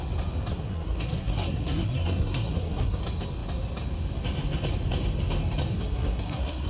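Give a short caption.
A train rolling past, its wheels clicking and clacking over rail joints over a steady, loud rumble.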